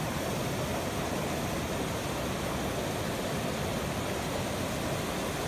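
Steady rush of flowing water running over rocks, starting abruptly just after the start and staying even throughout.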